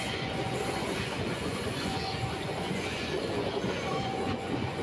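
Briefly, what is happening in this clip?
Locomotive-hauled passenger train passing close by, its coaches rolling past with steady wheel-on-rail clatter.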